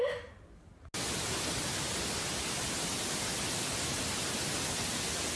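A brief voice-like call near the start, then a loud, steady hiss like static that switches on abruptly about a second in and holds even.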